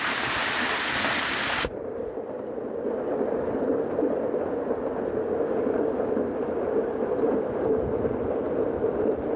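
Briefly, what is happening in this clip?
Hail pelting a paved yard in a dense, continuous clatter of small hits.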